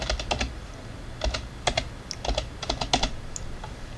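Computer keyboard typing: about eight keystrokes in an uneven rhythm as a password is entered.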